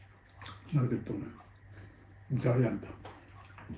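Two loud slurps of sour pork-rib soup (sinigang) from a spoon, about a second and a half apart, each with a voiced sound in it.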